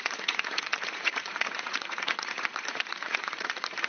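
Crowd applauding, many hands clapping together in a dense, even patter.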